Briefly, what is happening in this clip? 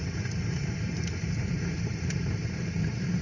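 Wood fire of split logs burning in a metal fire pit: a steady low rush of flames with a hiss, broken by scattered sharp crackles and pops.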